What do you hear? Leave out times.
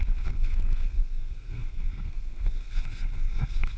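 Mountain bike descending a rough, rocky track: a steady low rumble of tyres and wind with frequent sharp rattles and knocks as the bike runs over stones.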